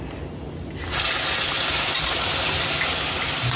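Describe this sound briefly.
Wet spice paste hitting hot oil and roasted gram flour in a stainless steel kadhai.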